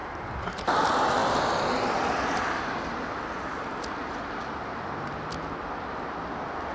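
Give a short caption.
Outdoor street ambience of passing road vehicles, their tyres hissing on a wet, snow-covered road.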